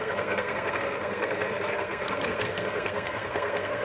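Old Kenwood Chef stand mixer running steadily on low speed as it mixes flour dough: a loud, even motor and gear noise, terribly noisy from the machine's age, with a few sharp clicks about two seconds in.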